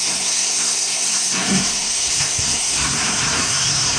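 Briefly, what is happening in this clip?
Compressed air at 100 PSI hissing steadily from a homemade blow-gun nozzle, blasting dust out of a gas water heater.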